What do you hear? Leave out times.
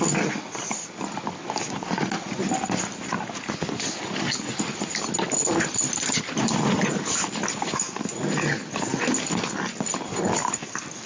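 Pug puppies and a larger dog play-fighting: irregular scuffling with short dog sounds.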